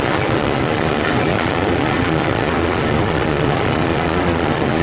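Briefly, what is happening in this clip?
Steady running noise of a train under way, wheels rolling on the rails, heard as a heritage railway coach in motion.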